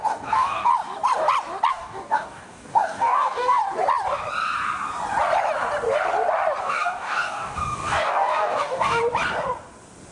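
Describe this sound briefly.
Chimpanzees calling and shrieking almost without pause, several voices overlapping.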